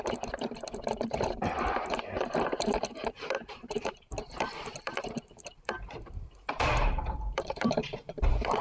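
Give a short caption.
Crackling, clicking and rustling of debris being handled or walked on.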